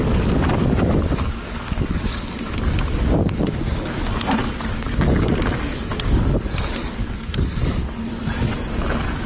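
Wind buffeting the microphone over the rolling rumble of a Santa Cruz Megatower full-suspension mountain bike's tyres on a trail descent, with frequent sharp clicks and rattles from the bike.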